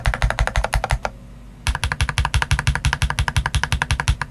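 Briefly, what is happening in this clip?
Typing on a modded Eyooso K-620 hot-swap TKL mechanical keyboard with Akko CS Rose Red linear switches and YMDK PBT keycaps, dampened with hot-glued pennies, a layer of velvet and two layers of Tempest mod, and with plumber's-modded stabilisers.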